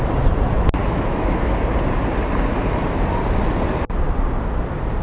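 Steady hum of street traffic, with two brief dropouts about one second and four seconds in.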